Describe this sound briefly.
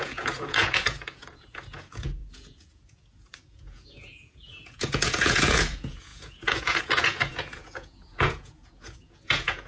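Tarot cards being handled and shuffled: scattered taps and clicks.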